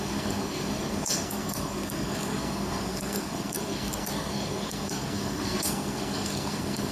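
A small metal fork clicking and tapping against a ceramic bowl as a toddler eats porridge: two sharp clicks, about a second in and about five and a half seconds in, with fainter ticks between, over a faint steady hum.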